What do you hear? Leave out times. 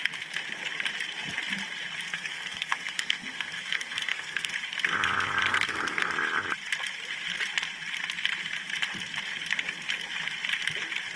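Underwater ambience picked up through a GoPro's waterproof housing: a steady crackling hiss of fine clicks.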